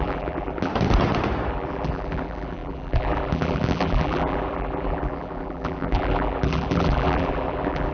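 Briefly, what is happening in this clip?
Fireworks salute: aerial shells bursting in quick succession, a dense run of bangs with crackling over a continuous low rumble.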